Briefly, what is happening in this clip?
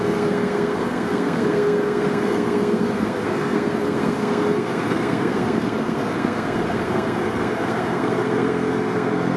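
Heavy snowblower loader working: a diesel engine and blower running at a loud, steady rush with a steady whine.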